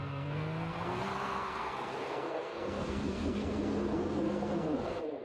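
Side-by-side UTV engine revving hard under load on a snowy hill climb, with tyres spinning in the snow. The revs climb near the start, are held high, rise again about halfway, then drop away just before the end.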